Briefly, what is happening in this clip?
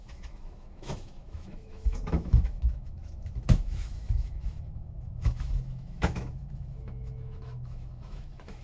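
Cardboard of a Panini Prime Cuts hobby box being handled and opened: irregular taps, knocks and clicks with rubbing and scraping as the lid is lifted and the small inner card box is pulled out and slid open.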